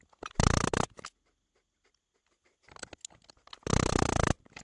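Wooden chisel handle being twisted and forced down onto a gouge's tang clamped in a bench vise: two scraping bursts of under a second each, wood grating against the steel, with a few small clicks between.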